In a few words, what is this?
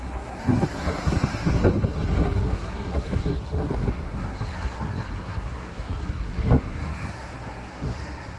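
bus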